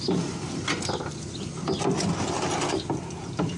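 Irregular knocks and short squeaky scrapes, about seven in four seconds, from a long-handled dip net's metal frame being worked against a plastic fish-stocking tank.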